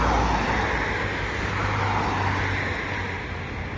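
Road traffic: cars passing, a continuous rush of tyre and engine noise.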